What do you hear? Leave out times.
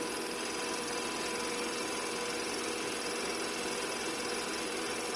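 Home-movie film projector running: a steady mechanical whir with a fast, even rattle.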